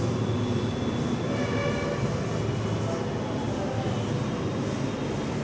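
Whiteboard marker writing on the board, with faint short squeaks, over a steady low hum.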